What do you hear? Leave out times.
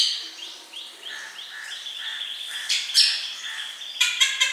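Caged pet birds, a common myna and a cockatiel, calling almost nonstop.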